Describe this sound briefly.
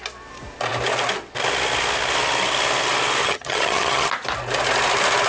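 Singer ProFinish serger (overlock machine) stitching a seam in knit fabric.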